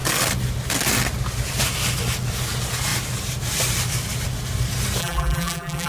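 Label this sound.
paper towel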